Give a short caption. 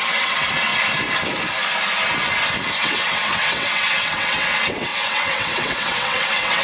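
Steady loud hiss of escaping steam from an Aspinall 0-6-0 tender steam locomotive.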